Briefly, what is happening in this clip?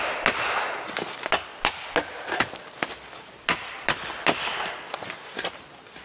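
An axe hammering a wooden shim back into a log wall.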